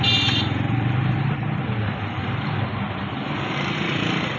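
Steady roadside din: engine and traffic hum mixed with the hiss of potato chips deep-frying in a large pot of oil. A brief high-pitched tone sounds right at the start.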